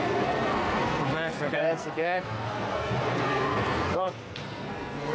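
Indistinct voices echoing in an indoor swimming-pool hall, heard in short snatches over the hall's steady background noise.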